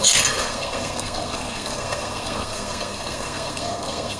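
Steady watery hiss and bubbling of a cornstarch-thickened chilli paneer gravy simmering in a pan on a gas stove. A short sharp clatter comes just after the start.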